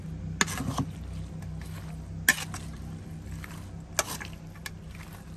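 Seafood papaya salad with rice noodles being tossed with a metal spoon in a metal bowl: wet squishing of the mix and several sharp clinks of the spoon against the bowl, the loudest about two and a half seconds in.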